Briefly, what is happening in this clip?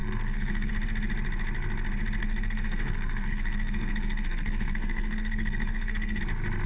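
ATV engine idling steadily while the machine stands still.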